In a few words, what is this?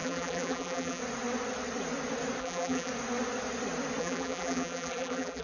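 honey bees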